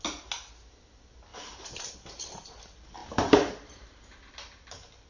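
Vizsla dog pawing and scrabbling at its padded bed and the wood floor while hunting a bug: a string of separate thumps and rustles with light jingling of its metal collar tags, the loudest thump about halfway through.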